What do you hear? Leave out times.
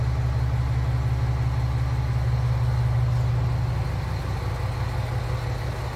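Large engine idling with a deep, even throb.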